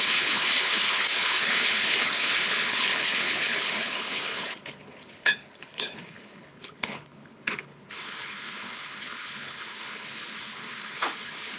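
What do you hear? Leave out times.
Food sizzling as it fries in a pan, a dense steady hiss.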